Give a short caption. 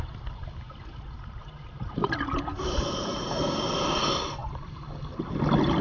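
A scuba diver breathing slowly through a regulator underwater.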